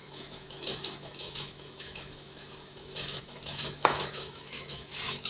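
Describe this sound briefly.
Old hand-cranked sewing machine stitching cloth.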